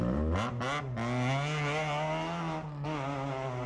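Rally car engine revving hard as it accelerates away: the pitch climbs in the first second, with a few sharp cracks about a second in, then holds at steady high revs with a brief dip near the three-second mark.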